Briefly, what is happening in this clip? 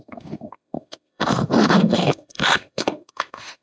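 Rifle cartridges being pressed one at a time into an AR-15 magazine by hand.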